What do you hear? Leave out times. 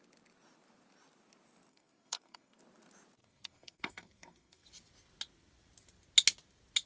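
Knife shaving and scraping a thin piece of wood braced against a log: scattered sharp cuts and clicks.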